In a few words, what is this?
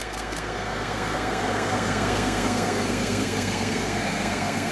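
diesel train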